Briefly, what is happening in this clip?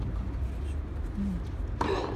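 Tennis rackets striking the ball in a quick rally.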